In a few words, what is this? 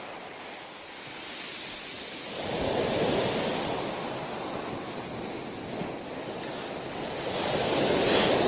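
waves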